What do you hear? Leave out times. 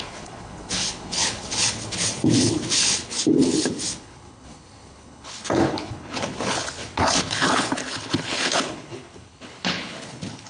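A trowel scraping and pressing stiff wet concrete into small gaps, in repeated bursts of scrapes and knocks, mixed with cloth rubbing on the phone's microphone.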